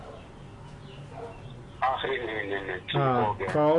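A quiet pause of faint room hiss, then from about halfway a man's voice heard over a telephone line, thin and cut off above the phone band. Near the end a fuller, closer man's voice begins.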